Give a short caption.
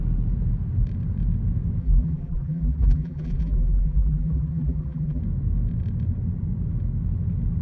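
Car engine and road noise heard from inside the cabin as the car pulls away.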